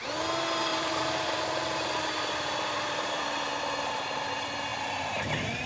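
Cordless drill running steadily under load, boring a large, freshly hand-sharpened twist drill bit into a wooden board. Near the end the motor note wavers and bends before it cuts off.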